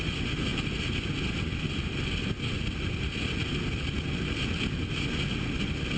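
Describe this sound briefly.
Harley-Davidson V-twin motorcycle engine running steadily at cruising speed, heard from on the moving bike together with wind rush, with no change in throttle.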